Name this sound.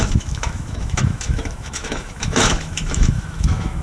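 scrap metal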